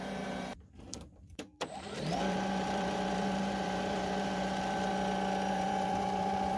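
Snapper XD 82-volt battery snowblower's electric motor and plastic auger running unloaded with a steady whine. The sound cuts out about half a second in, then spins back up with a short rising whine and runs steadily again, very quiet for a snowblower.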